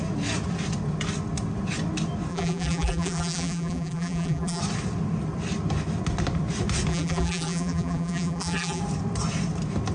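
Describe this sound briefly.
A spoon scraping and clicking against a nonstick frying pan as sticky caramel-coated dough pieces are turned, in many short strokes over a steady low hum.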